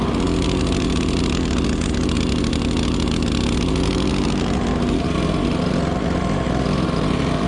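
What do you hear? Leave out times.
Honda snowblower's engine running steadily under load as it cuts through deep snow and throws it from the chute. Its note sags briefly several times as the load comes on.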